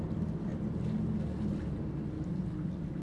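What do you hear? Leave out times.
A boat engine running steadily, a low, even hum, over a light wash of water.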